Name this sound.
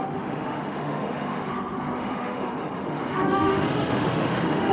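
street traffic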